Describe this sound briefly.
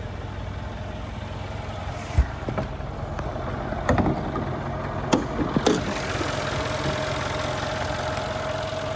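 Twin-turbo 5.5-litre V8 of a Mercedes E 63 AMG idling steadily.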